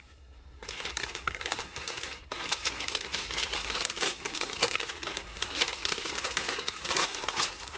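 Brown kraft packing paper being pulled open and crumpled by hand, a dense continuous crackling that starts about half a second in.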